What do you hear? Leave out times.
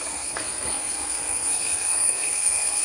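Rural outdoor ambience: a steady high-pitched drone of insects over a constant low rumble.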